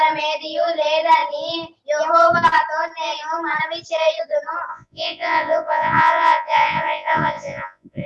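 Two children singing together over a video call, in phrases broken by short pauses about one and a half and four and a half seconds in.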